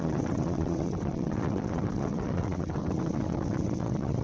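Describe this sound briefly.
Honda CRF 250 Rally's single-cylinder four-stroke engine running while the bike is ridden, picked up by a phone mounted on the motorcycle, with wind noise on the microphone.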